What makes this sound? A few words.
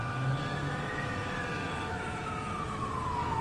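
siren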